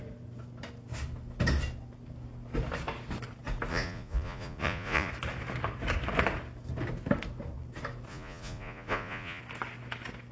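Cardboard-framed HVAC air filters being pulled from and handled at a metal ceiling return-air grille: scattered clicks, taps and rustling scrapes, over a faint steady low hum.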